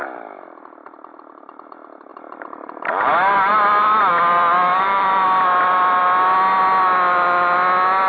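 Husqvarna 375 XP two-stroke chainsaw dropping from full throttle to a low idle for about two seconds, then revved sharply back up and running at full throttle as it cuts through spruce wood, with a brief wobble in pitch near the end.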